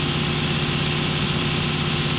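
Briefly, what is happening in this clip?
A large engine running steadily at constant speed, a loud, unchanging drone with no revving.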